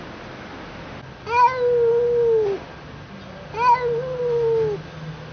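Tortoiseshell cat meowing twice, two long drawn-out calls about two seconds apart. Each starts abruptly with a loud rise, holds steady for about a second, then drops away at the end.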